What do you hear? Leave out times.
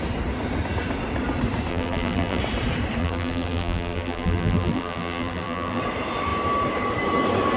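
Freight train cars rolling past at speed.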